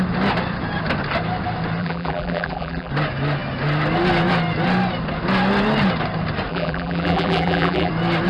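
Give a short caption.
Rally car engine heard from inside the cabin, revving hard and rising and falling in pitch over and over as it shifts gear and lifts for corners on a loose dirt stage. Sharp clicks of gravel and stones hitting the car run throughout.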